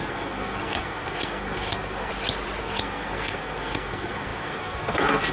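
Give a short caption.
Magic.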